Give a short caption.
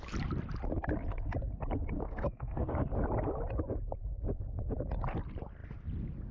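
Shallow river water splashing and gurgling around hands holding a brown trout in the current, with heavy wind rumble on the microphone.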